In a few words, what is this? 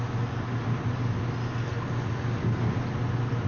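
traffic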